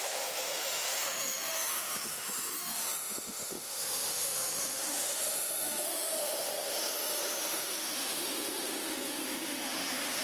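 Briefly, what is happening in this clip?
Model aircraft engines running, a high whine that slowly rises and falls in pitch over a steady rushing noise.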